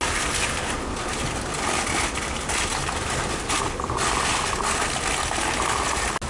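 Aluminium foil crinkling and rustling in irregular crackles as it is folded and crimped by hand into a parcel.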